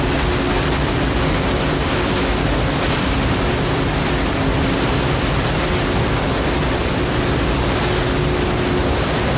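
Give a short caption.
Steady wash of water and wind with a low, even engine drone underneath: a harbour ferry under way.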